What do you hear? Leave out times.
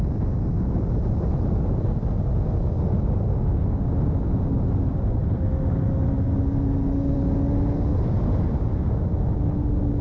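Racing motorcycle engine running hard at high revs under a heavy rush of wind on the onboard microphone.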